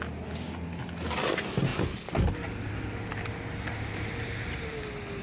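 A car door shut with a single heavy thump about two and a half seconds in, after a few lighter knocks as the person gets out. A low steady hum runs underneath.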